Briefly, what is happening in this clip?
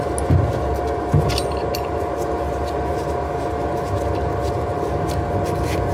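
Scattered small metallic clicks and taps of a hex key and Allen bolts being worked out of an electric scooter's brake rotor, over a steady background hum.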